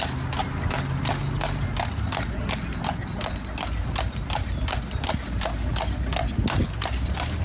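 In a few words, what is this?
horse hooves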